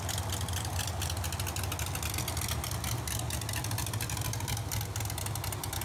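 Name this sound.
truck engine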